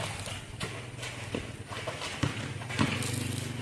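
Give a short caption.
A basketball bouncing on a concrete court and players' sneakers running, a scatter of sharp irregular knocks.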